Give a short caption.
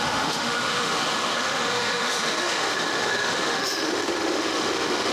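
Metal lathe running while its cutting tool turns a steel rod: a steady machine whine and rattle.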